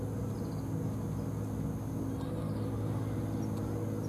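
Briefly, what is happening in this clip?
Steady low engine hum.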